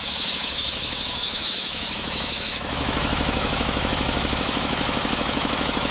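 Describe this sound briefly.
Belt-driven table circular saw powered by a stationary engine, ripping a sengon log into boards.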